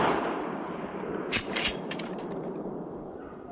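A close shotgun blast that rolls away in a long echo over about a second. Just under one and a half seconds in comes another sharp crack, then a few quick clicks, and a further crack at the very end.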